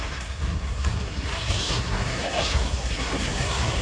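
A steady low rumble on the microphone outdoors, with faint voices in the background.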